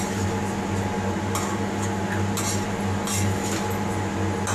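A metal spatula stirring cluster beans and potatoes in a metal kadhai, with a few sharp clinks of spatula on pan spread through the stir. A steady low hum runs underneath.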